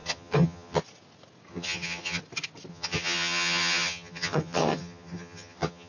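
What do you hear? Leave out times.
Metal parts of a three-phase electricity meter being handled and taken apart: scattered clicks and knocks.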